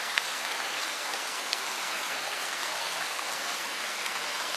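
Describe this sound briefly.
Heavy rain falling steadily, an even hiss with scattered louder drops ticking now and then.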